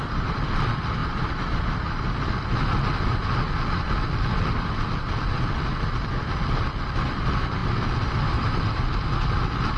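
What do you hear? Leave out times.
Kawasaki Z900 motorcycle riding at highway speed: a steady rush of wind on the camera's microphone, with engine and road noise underneath.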